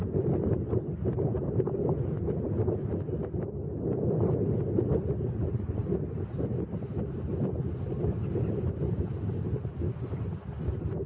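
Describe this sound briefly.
Wind buffeting the microphone.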